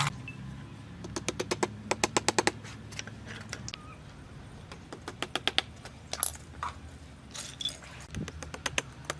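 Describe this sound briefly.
Light metallic tapping and clinking from small hand tools and bauble hooks while Christmas ornaments are fixed to a wooden tree, coming in quick runs of several taps.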